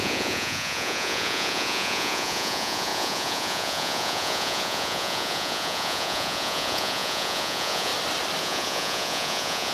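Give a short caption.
Small waterfall cascading between boulders in a rocky creek.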